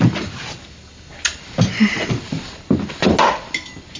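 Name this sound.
knocks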